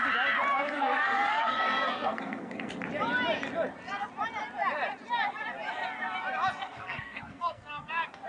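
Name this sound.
crowd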